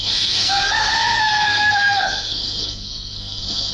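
Rooster crowing once: a single long call about a second and a half long that drops in pitch at the end, over a steady high-pitched hiss.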